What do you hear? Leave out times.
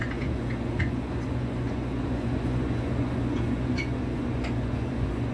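A steady mechanical hum, with a few light clicks and knocks of wooden toy train track pieces being handled and fitted together on a carpet.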